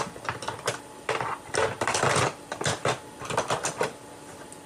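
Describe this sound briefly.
Small plastic items clicking and clattering as a hand rummages through a plastic storage bin.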